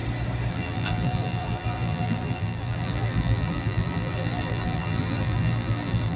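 Sailboat's engine running steadily under way, a continuous low drone with a fast, even throb, over a haze of wind and water noise.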